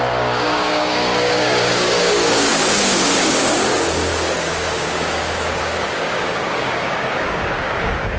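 Antonov An-22's four Kuznetsov NK-12 turboprops with contra-rotating propellers droning as the aircraft flies low past; the propeller tones drop in pitch as it goes by, loudest about two and a half seconds in.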